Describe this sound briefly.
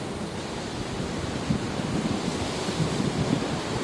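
Ocean surf churning and washing against the inlet's rock jetty and concrete breakwater blocks, rising and falling in surges, with wind buffeting the microphone.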